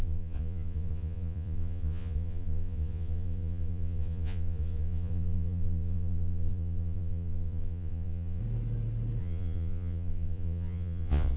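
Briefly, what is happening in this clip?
Tow vehicle's engine idling steadily, heard close to the camera, with a few sharp knocks and thumps along the way.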